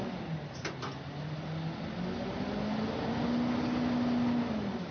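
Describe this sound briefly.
Rear-loader garbage truck's diesel engine idling steadily, with scattered bangs and clanks as carts are tipped and cardboard is thrown into the hopper.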